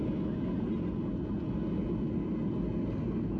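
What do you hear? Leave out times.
Jet airliner cabin noise: the underwing jet engines running with a steady loud drone and low rumble, and a few steady whining tones, as the plane rolls along the runway.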